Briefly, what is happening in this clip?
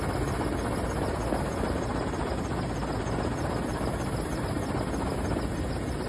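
Steady engine and airflow noise inside an aircraft in flight.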